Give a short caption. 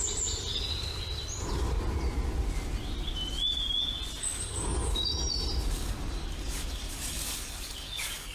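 Birds chirping in short repeated phrases over a steady low outdoor rumble that swells and eases several times.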